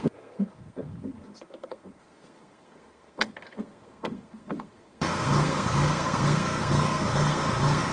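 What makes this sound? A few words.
engine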